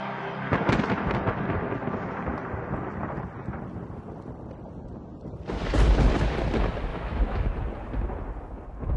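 Two thunderclaps: a sharp crack about half a second in that rolls off into rumbling, then a second, deeper clap around five and a half seconds in with a long low rumble.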